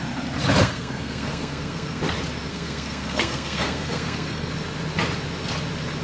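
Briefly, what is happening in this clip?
Waste Management automated side-loader garbage truck working the bins: its diesel engine runs steadily.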